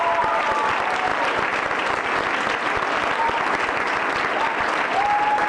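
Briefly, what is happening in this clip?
Audience applauding, loud and steady.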